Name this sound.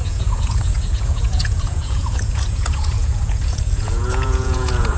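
call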